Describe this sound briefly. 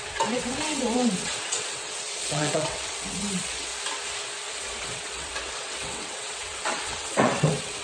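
Chopped pork sisig sizzling in a stainless steel wok while being stirred and tossed with a wooden spatula.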